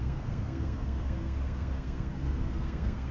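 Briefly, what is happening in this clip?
A motorboat engine running steadily at a low, even pitch.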